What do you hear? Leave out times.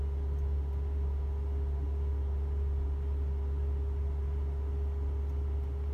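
Isuzu FVR truck's diesel engine and road noise heard from inside the moving cab.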